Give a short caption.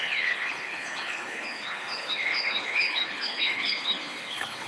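Dawn chorus of many songbirds: overlapping chirps and warbles, with one bird repeating runs of quick, evenly spaced high notes.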